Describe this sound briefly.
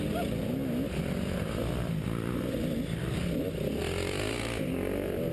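Dirt bike engine heard close from the rider's helmet, revving up and easing off again and again as it rides a rough woodland trail, its pitch rising and falling constantly.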